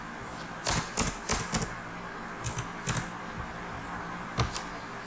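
Computer keyboard keystrokes: about ten sharp clicks at irregular intervals as code is typed, over a steady low hum.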